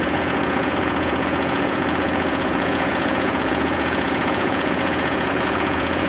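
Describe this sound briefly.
Rice husk grinding machine running steadily under load, milling husk into fine bran that pours from its chute.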